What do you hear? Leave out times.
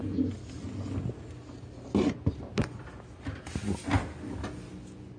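Handling noises: a few sharp clicks and knocks.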